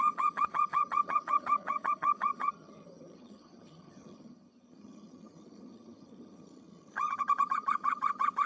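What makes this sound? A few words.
dove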